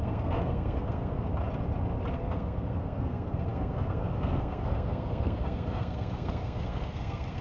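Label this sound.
van engine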